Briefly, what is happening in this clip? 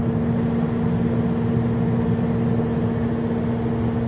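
Mitsubishi S12H diesel engine driving a Kohler generator, running steadily at constant speed, with its radiator fan.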